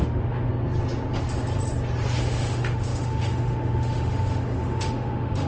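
Lift car running: a steady low hum with a thin steady tone above it and a few faint light clicks.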